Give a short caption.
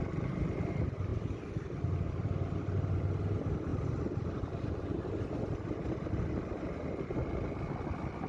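A motorbike's engine running as it is ridden along a road, its low hum shifting a few times as the speed changes, over a steady rush of road and wind noise.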